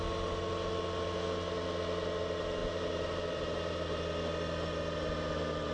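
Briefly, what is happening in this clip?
Yamaha XJ6F motorcycle's 600cc inline-four engine running steadily under way.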